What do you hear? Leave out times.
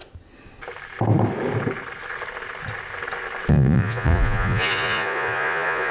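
Russell Hobbs electric kettle heating.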